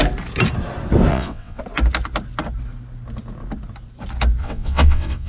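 Toyota pickup truck's door latch clicking and the door being opened, then a string of clicks, knocks and a couple of low thumps in the cab as a 12-volt plug is pushed into the dashboard cigarette lighter socket.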